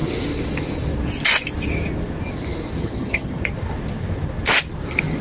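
Two short bursts of aerosol carburetor cleaner hissing through its spray straw into the carburetor's small passages, about three seconds apart, with a couple of faint clicks between.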